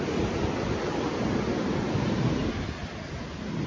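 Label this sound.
ocean waves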